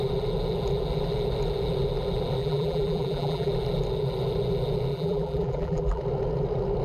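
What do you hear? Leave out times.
Steady, loud rushing of wind and road noise on a bicycle-mounted camera riding along a busy road.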